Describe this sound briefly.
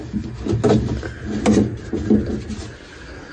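Handling noise from a high-efficiency gas furnace's drain plumbing: irregular clicks, knocks and scrapes as a rubber hose is worked off a plastic fitting.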